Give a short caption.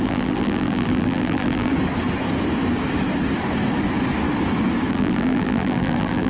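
Freight train of open-top coal wagons rolling past at close range: a steady, loud rumble and clatter of steel wheels on the rails, with a faint high squeal at times.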